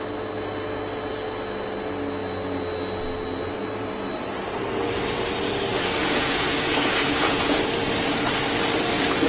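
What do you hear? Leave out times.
Upright vacuum cleaner running on carpet: a steady motor hum under loud rushing air, with a few sharp clicks of debris being sucked up as it works through a pile of mess.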